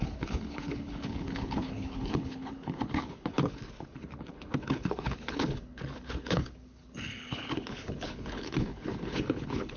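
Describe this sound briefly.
Packaging and box contents being handled during an unboxing.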